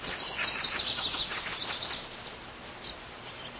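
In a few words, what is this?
bird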